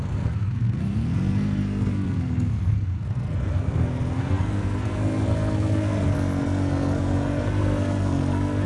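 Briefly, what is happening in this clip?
ATV engine revving hard as the quad churns through a deep mud hole with its wheels spinning.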